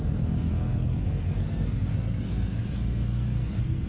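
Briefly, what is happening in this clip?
Steady low rumble of motorcycle engines running around the show grounds.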